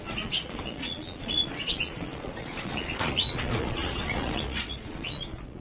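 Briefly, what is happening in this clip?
Caged canaries and goldfinches giving short, scattered chirps, with brief flutters of wings.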